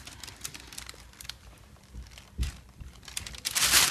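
Paper crinkling and rustling on a paper-covered exam table as the baby is held and shifted on it. There are faint scattered ticks, a soft thump partway through, and a louder crinkle near the end.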